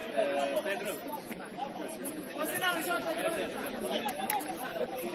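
Several voices talking and calling out at once, overlapping and indistinct.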